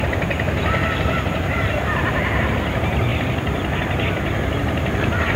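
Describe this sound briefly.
Steady low rumble with scattered short bird chirps over it.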